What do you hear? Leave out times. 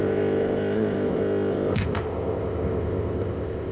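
Cars passing on the road.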